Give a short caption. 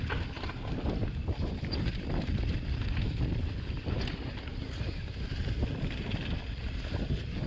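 Wind rumbling on the microphone of a mountain bike rider's camera while riding a leaf-covered dirt trail. Many short clicks and knocks come from the bike rattling over the rough ground.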